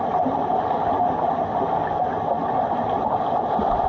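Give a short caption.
Steady muffled underwater noise of a swimming pool, heard through a camera lying submerged on the pool floor.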